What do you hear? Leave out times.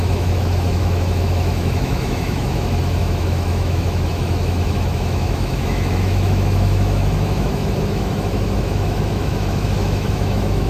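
Cessna 172's piston engine and propeller droning, heard inside the cabin on approach to land.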